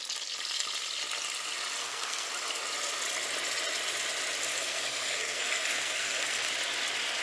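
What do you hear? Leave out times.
Small pelmeni sizzling in hot oil in a frying pan as ladlefuls of broth are poured in over them.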